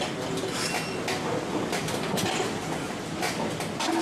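Irregular light clicks, knocks and rattles of car-seat frames and headrests being handled and fitted by hand, with a slightly louder knock about four seconds in.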